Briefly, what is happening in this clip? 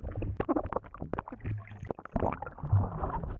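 Lake water splashing around a GoPro camera at the surface.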